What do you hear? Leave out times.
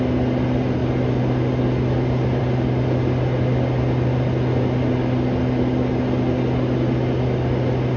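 Steady drone of a single-engine light aircraft's piston engine and propeller, heard from inside the cabin in flight, with a constant low hum and an even rushing noise.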